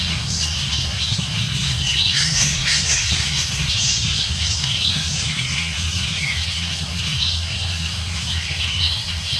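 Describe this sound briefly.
Forest ambience: birds chirping on and off throughout, over a steady high insect drone and a constant low rumble.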